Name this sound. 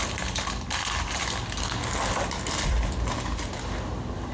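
plastic wrapper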